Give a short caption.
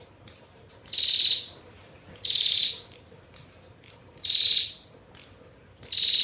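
Female prinia (prenjak) giving its trilled 'ngetir' call.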